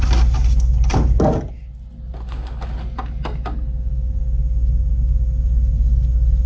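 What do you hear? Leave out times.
Clear plastic packaging tray being handled, with a run of sharp clicks and knocks as a shotgun microphone is lifted out.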